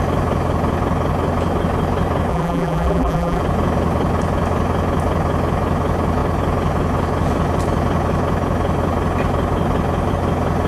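Vehicle engine idling with a steady low hum.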